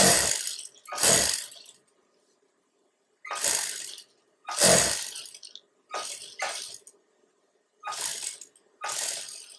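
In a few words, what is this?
sewing machine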